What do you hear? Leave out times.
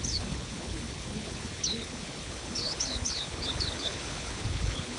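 Japanese white-eye (mejiro) giving faint, high, short down-slurred chirps, in scattered little groups of two to four notes.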